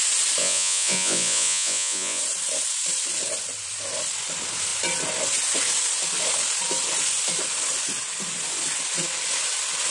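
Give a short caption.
Beef ribs and ground spice paste frying in oil in a metal pot, with a steady sizzle. A wooden spatula stirs them, scraping and knocking against the pot.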